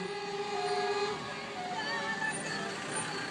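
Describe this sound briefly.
Passing lorries sounding their air horns in quick repeated toots, with the engines of the slow-moving trucks running underneath.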